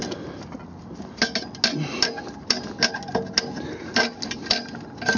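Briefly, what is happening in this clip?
Irregular metallic clinks and knocks from a clutch pressure plate and disc being worked by hand off the flywheel's locating dowels.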